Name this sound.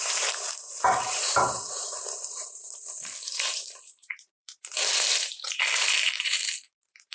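sizzling food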